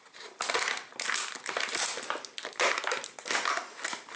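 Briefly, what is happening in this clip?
Plastic food-packaging tray and film crinkling and crackling as hands pull and peel at it, in irregular spells with short pauses.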